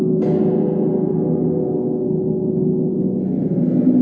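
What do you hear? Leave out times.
A 40-inch Mother Tesla gong played continuously with soft fluffy mallets: a dense, sustained wash of many overlapping ringing tones.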